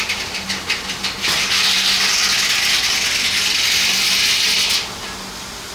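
Large steam-driven circular sawmill blade cutting a log on the carriage: a loud, steady hissing rasp, with clattering knocks during the first second and a half. The rasp cuts off sharply about five seconds in as the board comes off the blade, leaving a steady hum.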